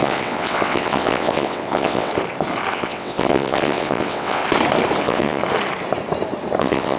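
New Year's fireworks and firecrackers going off all around: a dense, irregular crackle of bangs and pops with no let-up, the loudest reports coming in a cluster about halfway through.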